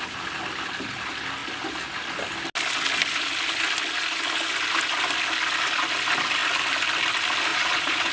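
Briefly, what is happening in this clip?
Fish frying in a large wok-style pan of hot oil.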